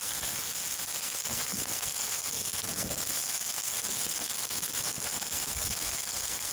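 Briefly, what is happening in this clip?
Frog legs sizzling in fat on a hot griddle plate over a wood fire: a steady frying hiss with small pops and crackles.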